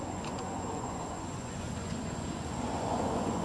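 Steady outdoor background rumble that swells slightly about two and a half seconds in, with a thin, high, steady whine above it.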